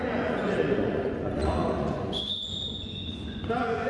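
Children shouting in an echoing sports hall, with ball thuds on the wooden floor, and a single steady, high referee's whistle blast lasting about a second and a half, a little past halfway.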